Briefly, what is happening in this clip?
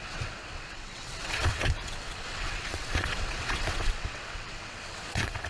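Whitewater rapids rushing around a kayak, heard from a GoPro on the paddler's helmet, with frequent sudden splashes and knocks as paddle strokes and breaking waves hit the boat and the camera.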